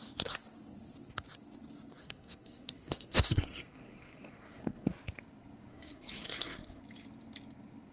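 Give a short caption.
Scattered clicks and knocks from a die-cast Matchbox toy car being handled and set down on a wooden ledge.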